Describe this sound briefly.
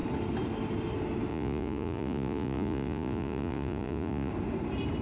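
Indian Railways passenger coaches rolling past at low speed as the train pulls out of the station: a steady running noise of wheels on the rails with a few faint clicks.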